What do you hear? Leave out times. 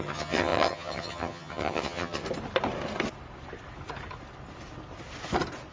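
Clicks, knocks and rattles of plastic and metal fittings as anti-tank missile launcher tubes are handled.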